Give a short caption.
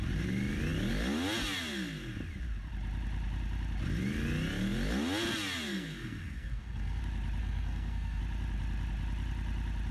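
2012 Yamaha R1's crossplane inline-four engine idling through a GYTR aftermarket exhaust.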